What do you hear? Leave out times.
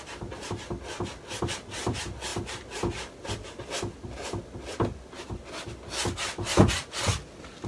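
Paintbrush scrubbing paint onto a canvas: a quick, continuous run of faint brush strokes.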